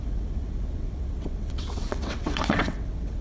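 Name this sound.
book pages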